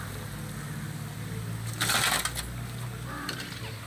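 Wire frying skimmer clattering against metal cookware: a short burst of rattling about two seconds in, over a low steady hum.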